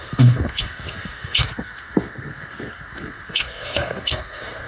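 A spark fire starter being struck again and again to light tinder in a cold wood stove: four or five sharp, short strikes at uneven gaps of one to two seconds, with no flame catching. Soft rustling of paper and tinder is heard between the strikes.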